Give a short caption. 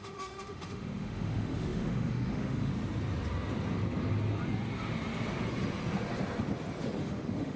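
Heavy trucks' diesel engines rumbling as they pass slowly.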